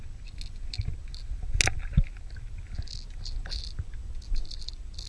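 Underwater sound through a diving camera's housing: a steady low rumble with scattered clicks and knocks, one sharp click about one and a half seconds in, and clusters of short hissy bursts in the second half as the diver handles a rusty blade tangled in fishing line.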